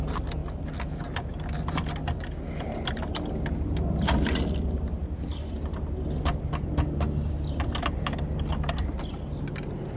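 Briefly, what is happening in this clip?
Irregular clicks and clacks of a First Gear die-cast model front-loader garbage truck being worked by hand, its front lift arms and forks raised and lowered with a toy dumpster on a wooden tabletop.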